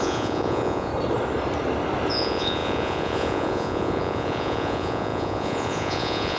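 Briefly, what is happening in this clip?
Steady outdoor background noise, with small birds chirping now and then.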